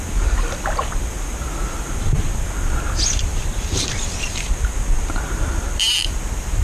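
Creek ambience from a kayak: a dull knock about two seconds in, a few faint short calls from small animals, and one brief, louder call about five and a half seconds in.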